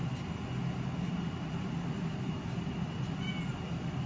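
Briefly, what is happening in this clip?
A steady low hum.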